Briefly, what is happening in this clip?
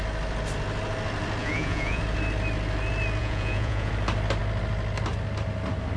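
Sailing yacht's auxiliary engine running steadily under way, motoring for lack of wind, with a constant low drone.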